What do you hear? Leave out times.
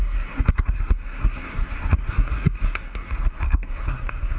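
Dirt bike ridden fast over a sandy trail, heard through a helmet-mounted camera: wind buffeting the microphone over the muffled engine, with frequent sharp knocks as the bike and helmet take the bumps.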